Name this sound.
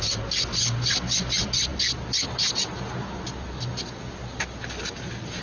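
RC car parts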